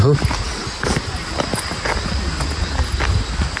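Footsteps on a stone-paved path, heard as faint scattered taps.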